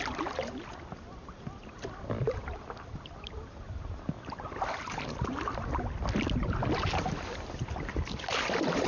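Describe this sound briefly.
Oars of an inflatable boat dipping and pulling through still lake water, rowing strokes with splashes and drips.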